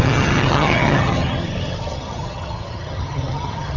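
A motor vehicle passing close by on the street, loudest in the first two seconds and then fading away.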